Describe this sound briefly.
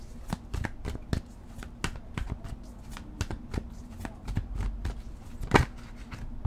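Tarot cards being shuffled by hand: a steady run of irregular soft flicks and snaps.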